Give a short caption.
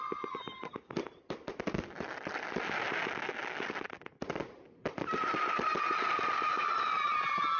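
A 260-shot consumer firework cake firing volley after volley: rapid launch thuds and bursts with dense crackling.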